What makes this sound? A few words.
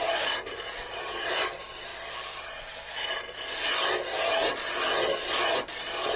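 rasping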